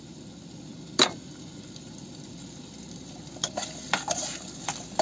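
Onions and potatoes sizzling in a steel pot over a gas burner, with a sharp click about a second in. From about halfway through, a metal spoon scrapes and clinks against the pot as they are stirred.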